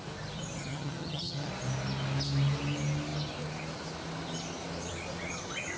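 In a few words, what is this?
birds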